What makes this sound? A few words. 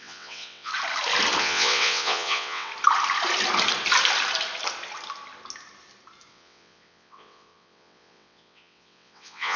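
water splashing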